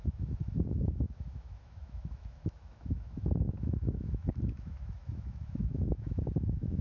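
Wind buffeting the microphone outdoors: a gusty low rumble that surges and eases irregularly.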